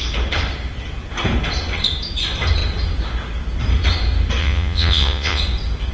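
Squash rally: a run of sharp cracks as the ball is struck by the rackets and hits the walls, with short high squeaks of sneakers on the hardwood court floor.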